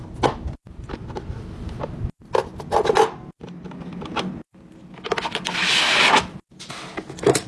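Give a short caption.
Plastic kitchen gadgets handled on a countertop: a long run of sharp clicks, snaps and knocks, many in quick clusters, as a push-down vegetable chopper's lid is pressed through its blade grid into the container.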